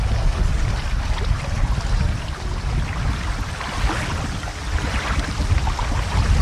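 Wind buffeting the camcorder microphone: a low rumble that swells and eases unevenly, with a faint hiss of choppy lake water above it.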